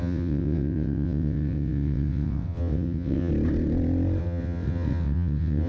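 Regulmoto enduro dirt bike engine running under throttle while riding. The engine note drops briefly about halfway through, then picks up again as the throttle is reopened.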